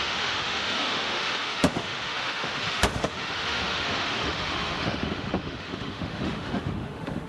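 Aerial firework shells bursting: two sharp bangs a little over a second apart, about one and a half and two and a half seconds in, over a continuous rushing noise.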